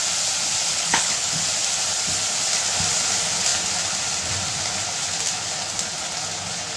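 Chopped onions sizzling in hot oil in a kadhai: a steady high frying hiss that slowly fades, with a few faint clicks.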